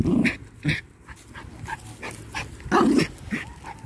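A dog barking: a short bark about a second in and a louder one about three seconds in, with a faint whine near the end.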